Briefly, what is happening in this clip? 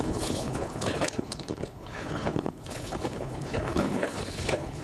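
Handling noise of gloved hands fitting the fuel hose and clamp on a motorcycle fuel pump, with scattered small clicks and rustling.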